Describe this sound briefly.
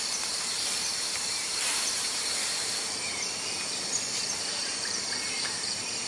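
A dense insect chorus: several steady, rapidly pulsing high-pitched trills sounding together, with a few short chirps.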